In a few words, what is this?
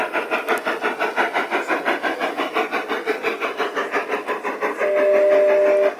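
model locomotive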